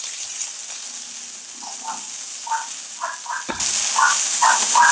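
Ribeye steak searing in a hot oiled pan: fat and oil sizzling with short crackling pops. The sizzle fades for a few seconds, then comes back suddenly about three and a half seconds in.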